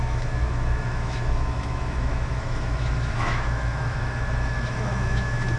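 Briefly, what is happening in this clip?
Steady low mechanical hum of a grocery store's equipment, with a few faint clicks.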